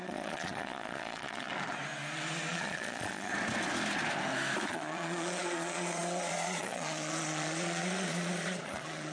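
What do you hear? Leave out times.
Rally cars passing at speed, their engines revving up through gear changes; the first is a Mitsubishi Lancer Evolution.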